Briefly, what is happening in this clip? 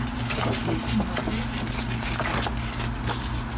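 Paper leaflets rustling as they are handled and leafed through, with scattered short ticks of paper flicking, over a steady low hum.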